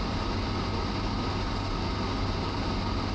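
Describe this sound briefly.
Steady road and engine noise of a moving car heard from inside the cabin, a constant low drone with tyre hiss.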